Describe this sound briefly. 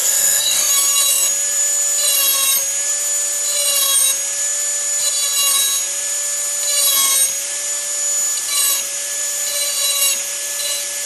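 Dremel 4000 rotary tool running with a steady high-pitched whine, its grinding bit sharpening a steel cutting blade in short repeated passes that add a rasping grind over the whine.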